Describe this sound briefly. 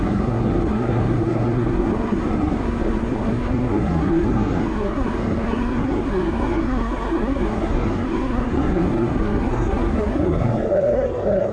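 Inside a Nova Bus RTS transit bus, its Detroit Diesel Series 50 inline-four diesel drones at an even pitch as the bus runs along.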